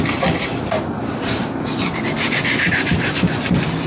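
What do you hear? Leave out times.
Knife scraping and slicing along fish skin on a cutting board as skin is taken off trevally fillets.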